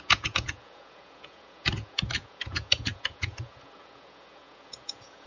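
Computer keyboard typing in short bursts of keystrokes, a few keys at a time with pauses between, then a couple of lighter clicks near the end.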